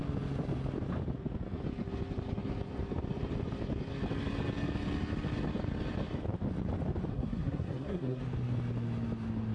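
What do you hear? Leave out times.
Stinger-class dirt-track race car's engine running hard, heard from inside the car, over a steady rush of wind and tyre noise.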